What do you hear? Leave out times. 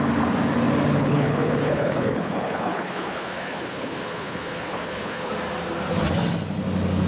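Renntech-tuned Mercedes E55 AMG's supercharged V8 revving and accelerating hard in several separate passes, its pitch climbing as it pulls away and falling off between runs.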